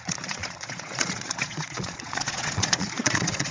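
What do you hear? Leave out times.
A wooden paddle dipping and splashing in the lake water as a small fishing boat is paddled, with birds calling over the water.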